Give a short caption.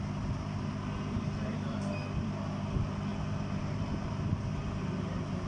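Hot-air rework station blowing steadily on a phone charging port as its solder is melted to desolder it: a continuous airy hiss over a low motor hum.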